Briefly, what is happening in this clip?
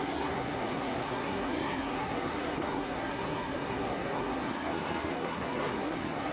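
Steady drone of running machinery at an even level.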